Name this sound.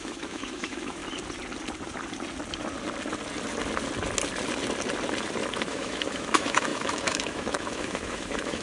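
boiling pot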